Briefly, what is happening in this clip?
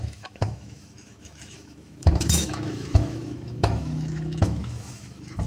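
Metal electric clothes iron being set down and pressed over a small piece of fabric on a cloth-covered table: about eight knocks.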